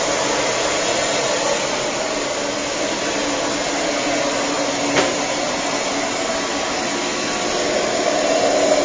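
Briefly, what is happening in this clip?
Robot vacuum cleaner running across a laminate floor, a steady whirring of its suction fan and brushes.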